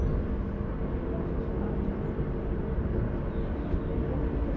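Steady noise of the cruise ship Caribbean Princess under way: an even, low rumble with a constant machinery hum running through it.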